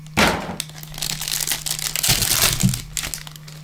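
Foil-wrapped hockey card pack being torn open and crinkled by hand: a run of crackling, rustling rips, the loudest just after two seconds in.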